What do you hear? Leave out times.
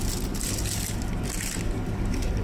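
Clear plastic packaging bag crinkling and rustling as it is handled around an exit push button.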